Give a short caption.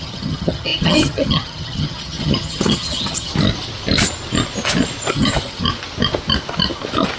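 A pig grunting quietly.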